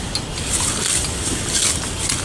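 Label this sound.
cow grazing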